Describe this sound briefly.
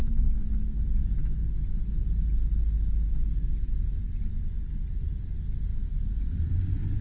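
The 7.3L Power Stroke turbo diesel V8 of a 1999 Ford E450 Super Duty box truck running, its note shifting in pitch several times, over a steady high hiss.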